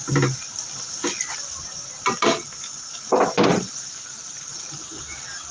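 Dough sticks deep-frying in hot oil in a wok: a steady high sizzle with a few sharp clicks and pops, the two loudest near the middle.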